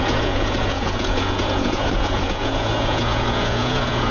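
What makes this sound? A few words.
motorcycle engine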